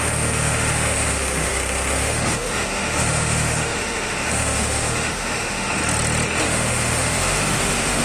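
Powertrac 439 tractor's three-cylinder diesel engine running under load, its revs surging up and down about six times in repeated bursts as it strains to pull a brick-loaded trolley out of deep mud.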